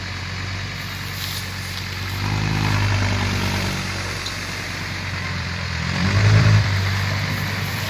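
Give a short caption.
Hino 'giant-face' six-wheel dump truck's 175-horsepower diesel engine running while it tips soil and pulls forward with the bed raised.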